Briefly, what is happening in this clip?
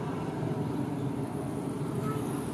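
Steady low hum of distant road traffic and city background noise, with no distinct events.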